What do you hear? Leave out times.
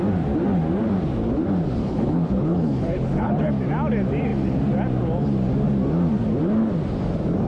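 Two-stroke twin engine of a 1998 Kawasaki 750 SXI Pro stand-up jet ski running under way.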